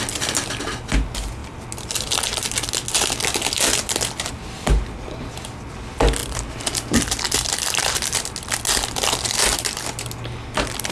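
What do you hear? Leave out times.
Foil trading-card pack wrappers crinkling and tearing as packs are opened, with frequent sharp clicks and snaps of the cards being handled.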